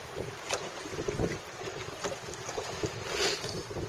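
Wind buffeting the microphone over choppy water lapping against a small boat, with scattered light clicks and knocks and a brief louder rush near the end.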